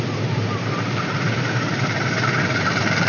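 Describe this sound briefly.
Steady rumble of vehicle engines and traffic.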